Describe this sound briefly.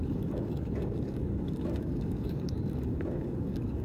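Red squirrel chewing and nibbling pine nuts up close: an irregular run of small crunching clicks over a steady low rumble.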